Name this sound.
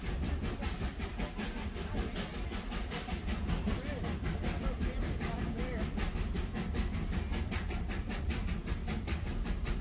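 train whistle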